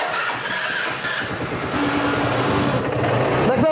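TVS Metro ES motorcycle's engine started on its electric self-starter and running steadily, with a man's voice coming in near the end.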